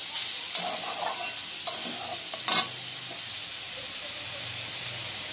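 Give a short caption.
Minced chicken with chopped onion and green chilli sizzling in hot oil in a kadai, a metal spatula scraping and clacking against the pan as the mix is stirred.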